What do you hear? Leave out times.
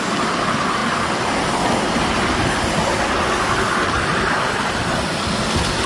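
5-inch gauge live-steam model of a GWR 15xx pannier tank locomotive running along the track: a steady rush of steam and running noise from the engine and its wheels on the rails.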